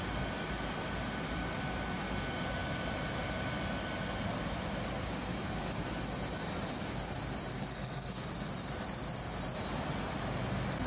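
A Class 802 IET train braking to a stop at a platform, over a low rumble from the train. A high-pitched brake squeal grows louder as it slows and cuts off suddenly about a second before the end, as the train halts.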